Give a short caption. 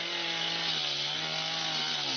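Gasoline chainsaw running continuously while sawing a log, its engine note sagging and recovering in pitch several times as it cuts.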